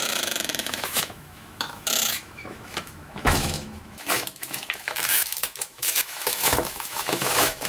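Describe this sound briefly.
A cardboard product box and its packaging being handled and opened: irregular rustling, scraping and tearing, with sharp clicks and knocks.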